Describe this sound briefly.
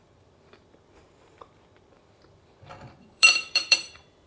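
A person chewing quietly on a mouthful of food.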